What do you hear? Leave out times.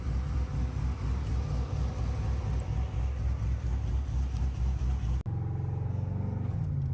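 Twin-turbo Chevrolet Silverado idling, heard right at the tailpipe of its new 3-inch exhaust with two turbine mufflers: a deep, steady, even rumble.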